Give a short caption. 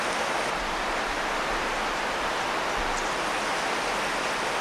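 Shallow mountain river running over rocks, a steady even rushing of water through a riffle.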